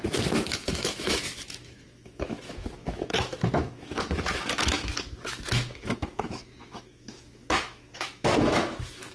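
Trading-card packs and their cardboard box handled on a table: irregular taps, scrapes and rustles, with the crinkle of a foil card-pack wrapper near the end.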